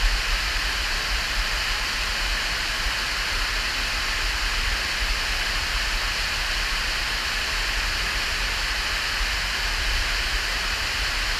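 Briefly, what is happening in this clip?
Small waterfall pouring down a narrow rock gorge: a steady, even rushing hiss.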